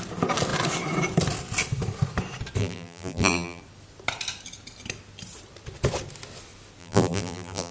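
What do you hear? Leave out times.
Unboxing handling noise: cardboard flaps and packaging rustling and scraping.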